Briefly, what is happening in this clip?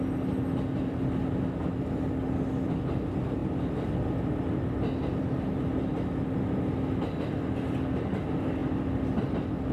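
KiHa 127 series diesel railcar running at a steady pace, heard from inside the passenger cabin: a steady droning hum over the rolling noise of the wheels on the rails.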